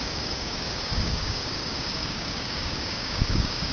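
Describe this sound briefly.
Steady rush of a swollen, fast-flowing river pouring over rocks and falls, with a few brief low thumps on the microphone.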